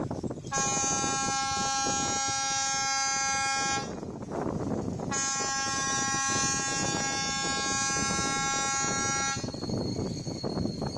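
A roll-on/roll-off ferry's horn sounding two long blasts, one of about three seconds and one of about four with a short gap between, each a single steady tone, over a constant rushing background noise.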